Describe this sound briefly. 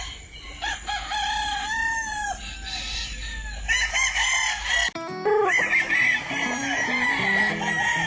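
Several gamecock roosters crowing again and again, their calls overlapping in repeated loud spells.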